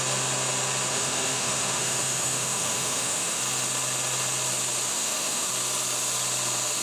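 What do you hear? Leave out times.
Belt grinder running steadily with a steel rod, spun in a cordless drill, grinding against the sanding belt to form a point.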